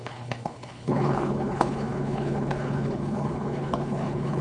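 A power line arcing in a tree: a few sharp crackles, then about a second in a loud, steady electrical buzz starts suddenly, a mains hum with several overtones.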